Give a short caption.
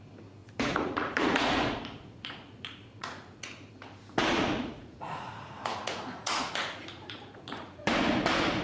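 Flamenco zapateado.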